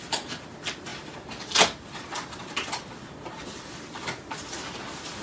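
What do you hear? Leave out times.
A cardboard shipping box being torn open by hand: irregular cracks and rustles of tape and cardboard flaps.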